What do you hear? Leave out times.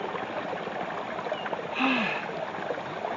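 Steady rushing of a freshwater stream.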